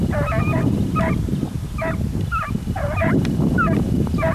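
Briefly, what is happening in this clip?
A pack of hare-hunting hounds baying in the distance, a fast, irregular run of short barks as they work a hare's scent trail.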